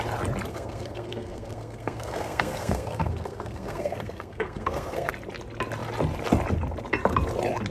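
Raw chicken pieces being stirred and turned through sizzling masala in a large metal pot, with irregular scrapes and small knocks of the spoon against the pot, as the chicken is sautéed (bhuna) in the masala.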